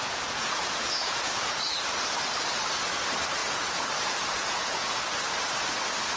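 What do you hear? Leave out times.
Steady, even hiss like falling rain.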